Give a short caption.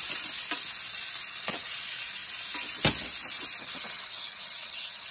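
Diced pancetta sizzling steadily in a hot stainless steel skillet, with several sharp knocks and scrapes of a wooden spoon stirring it against the pan.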